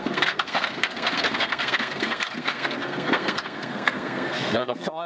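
Rally car at speed on an unsealed stage road, heard from inside the cabin: a loud, steady rush of engine, tyre and road noise, peppered with many sharp ticks of stones and gravel striking the car.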